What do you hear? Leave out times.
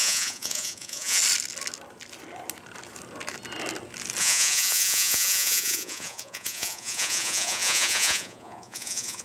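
Copper-coated steel BBs rattling as they pour into the loading port of a Daisy Red Ryder BB gun.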